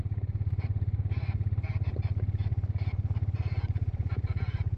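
A vehicle engine running at a steady speed with an even low throb, with light rattles over it.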